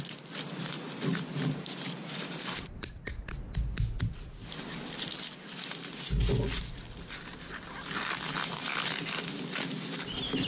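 Hands digging in soil and dry leaf litter and breaking out a young bamboo shoot: rustling and crunching of dry leaves with many sharp cracks and snaps. Two heavy thumps, about six seconds in and again near the end.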